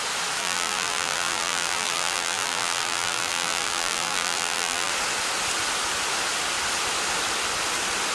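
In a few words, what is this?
stream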